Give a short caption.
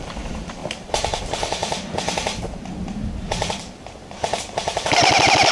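Airsoft rifle firing on full auto in short bursts of rapid, evenly spaced clicks: a few fainter bursts.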